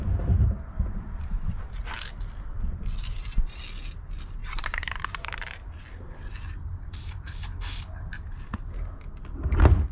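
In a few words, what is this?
spray can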